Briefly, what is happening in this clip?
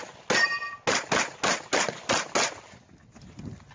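Rapid pistol fire from a 9mm Major open-class competition pistol.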